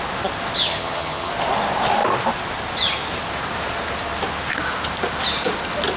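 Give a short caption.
A backyard flock of hens (Rhode Island Red, Welsummer, Partridge Rock, Golden Laced Wyandotte) clucking softly while they feed on popcorn, with sharp pecking taps on wooden boards.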